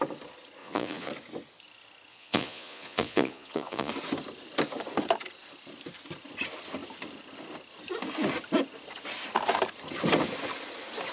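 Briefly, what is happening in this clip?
A kayak being handled and paddled in shallow water: many irregular knocks and scrapes of hull and paddle, with water sloshing.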